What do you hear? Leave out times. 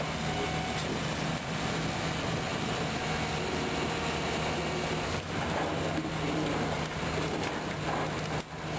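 Sany SR150C rotary piling rig's diesel engine running steadily under hydraulic load, with a few steady whining tones over the engine note.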